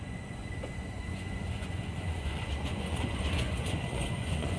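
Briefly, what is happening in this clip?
SBB RABe 522 Stadler FLIRT electric multiple unit pulling away and passing, its traction motors giving a steady high whine of several tones over a low rumble.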